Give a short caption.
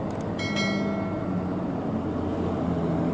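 Heavy diesel engines of a coach bus and a heavy truck running and revving on a steep bend.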